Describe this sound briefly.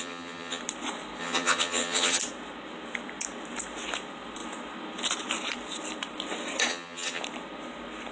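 U.S. Mil-Spec ration peanut butter pouch crinkling and tearing as it is handled and opened. It comes in scattered bursts of crackles.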